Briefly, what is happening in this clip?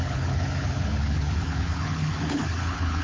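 Cadence desk fan running with a swapped-in propeller: a steady hum and rush of air.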